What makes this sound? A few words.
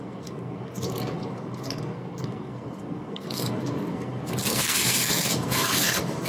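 shower cap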